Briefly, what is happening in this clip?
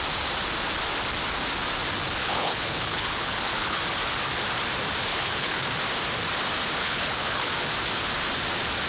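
Steady loud wind rush over an onboard camera on a turbine-powered RC jet in high-speed flight.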